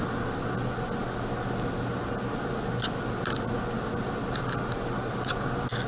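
Pencil drawing on paper: faint scratching of the lead, with a few short ticks, the sharpest about three seconds in.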